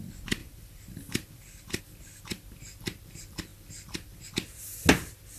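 A row of light taps and clicks, about two a second, from hands working a green bath bomb in a stainless-steel half-sphere mould, with a soft rustle of handling at the start. The loudest tap comes about five seconds in.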